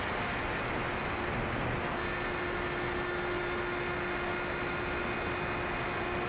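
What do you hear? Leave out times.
Electric router running at full speed, its spinning bit cutting a round hole in an aluminium panel: a loud, steady machining noise.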